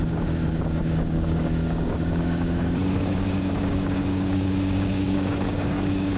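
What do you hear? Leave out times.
Motorcycle engine running steadily at cruising speed while riding.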